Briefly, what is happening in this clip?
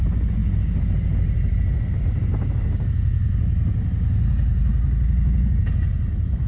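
Harley-Davidson Road King Special's V-twin engine running steadily while riding along, a continuous low rumble with a haze of road and wind noise above it.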